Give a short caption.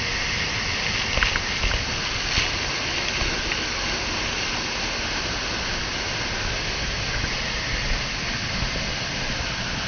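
Steady rush of a waterfall's falling water heard close up, with a few brief sharp taps on top.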